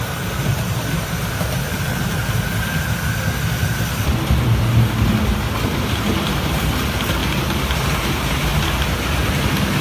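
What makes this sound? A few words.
model train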